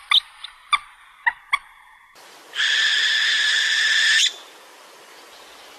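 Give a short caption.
Owl calls.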